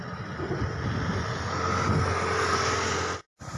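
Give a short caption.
A jet airliner on approach grows louder as it comes in and passes overhead.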